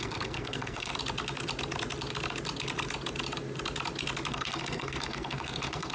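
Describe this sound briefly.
Typing on a split Alice-layout mechanical keyboard with lubed ZealPC Zilent v2 silent tactile switches on 62g springs, an acrylic plate and case, and GMK Cherry-profile ABS keycaps. Keystrokes come in a steady stream.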